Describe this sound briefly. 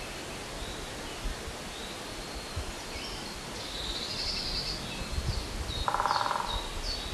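Outdoor woodland ambience: a steady hiss of background noise with birds chirping and singing high up throughout.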